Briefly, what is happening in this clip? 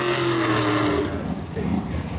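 Drag-racing muscle car engines running and being revved in the staging lanes, the engine note climbing and falling several times, with abrupt changes in the sound where clips are cut together.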